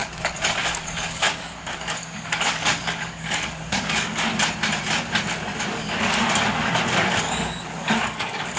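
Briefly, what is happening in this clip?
Kobelco excavator's hydraulic rock breaker hammering rock in rapid repeated blows, over the steady drone of the excavator's diesel engine.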